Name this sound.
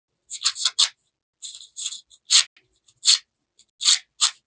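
scissors on paper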